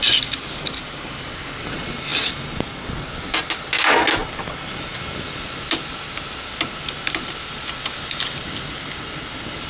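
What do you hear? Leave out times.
Small plastic and metal parts of a 3D printer's print head being handled and unscrewed by hand: scattered light clicks and clatter.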